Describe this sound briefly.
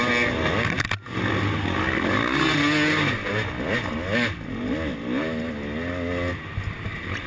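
KTM 250 SX two-stroke motocross engine revving up and down as the rider works the throttle and gears, heard from a helmet camera, with a couple of sudden sharp knocks.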